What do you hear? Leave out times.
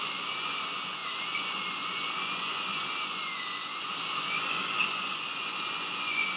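High-speed dental handpiece with a diamond bur whining at high pitch while cutting a chamfer margin on a front tooth, its pitch wavering as the bur bears on the tooth.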